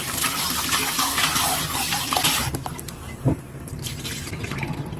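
Kitchen tap water running into a rice cooker's inner pot while hands scrub and swish white and glutinous rice in it. The tap stops about two and a half seconds in. The cloudy rinse water is then poured off into a stainless steel sink, more quietly, with one light knock of the pot.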